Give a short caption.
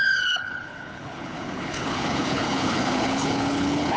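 Fire engine sirens wailing, rising and falling in slow sweeps as the engines respond.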